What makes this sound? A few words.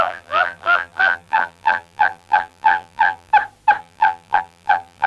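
laughter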